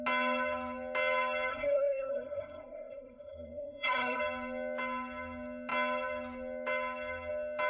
Rue du Maréchal Foch, Brillon, France - Brillon (Nord) - église St-Armand
Brillon (Nord)
église St-Armand
Volée cloche aigüe
Hauts-de-France, France métropolitaine, France, 15 March, 14:00